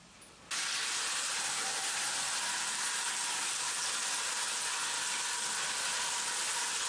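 Bathroom basin tap turned on about half a second in, then water running steadily from it into the sink and over hands held under the stream.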